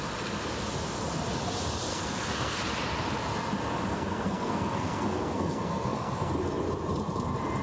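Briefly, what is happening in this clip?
Long articulated low-floor tram passing at street level.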